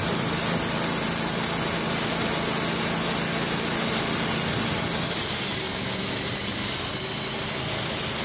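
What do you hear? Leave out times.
Wood-Mizer portable band sawmill running. The engine idles.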